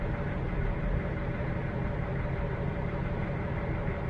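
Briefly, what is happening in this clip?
An engine idling steadily: a low, even running sound with a few steady tones riding above it.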